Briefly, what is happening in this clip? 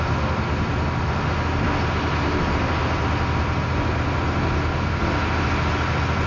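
A boat's engine runs steadily underway, with water rushing past the hull.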